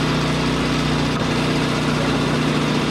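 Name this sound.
motor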